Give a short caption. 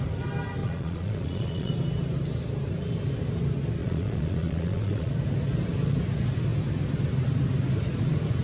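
Steady low drone of outdoor background noise.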